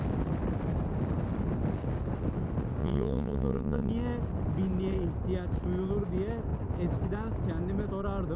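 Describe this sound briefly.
Moto Guzzi V100 Mandello's transverse V-twin under hard acceleration in fourth gear.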